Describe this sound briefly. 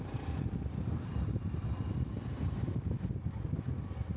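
Honda Cub 125 cc single-cylinder motorcycle engine and exhaust running while riding.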